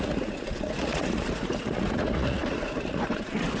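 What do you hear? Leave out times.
Mountain bike descending a rough dirt trail: steady rush of wind and tyre noise on the camera microphone, broken by frequent knocks and rattles as the bike hits bumps.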